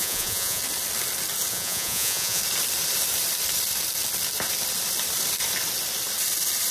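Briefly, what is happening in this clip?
Nopal cactus paddles sizzling on a hot foil-lined griddle.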